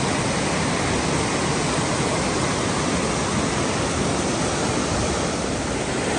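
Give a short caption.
Waterfall and the rocky creek below it, a steady, even rushing of falling and tumbling water.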